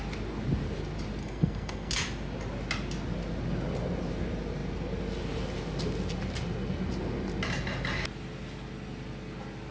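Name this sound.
tools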